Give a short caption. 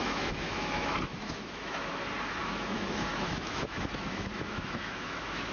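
Hurricane-force wind with driving rain.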